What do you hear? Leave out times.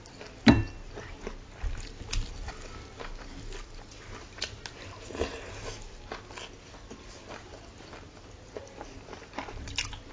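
Close-miked eating: a person chewing and biting mouthfuls of rice and meat curry eaten by hand, with wet mouth clicks and crunches at irregular intervals.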